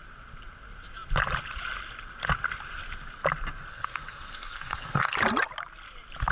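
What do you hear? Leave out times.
Sea water sloshing and slapping against a waterproof camera at the surface, muffled.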